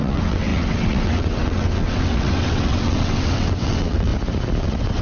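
Honda Super Cub 125's small single-cylinder engine running at a steady speed while riding, with wind rushing over the microphone.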